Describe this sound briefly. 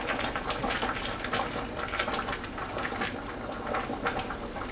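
Water boiling hard in an uncovered pot of corn cobs, a steady crackle of many small irregular bubbling pops.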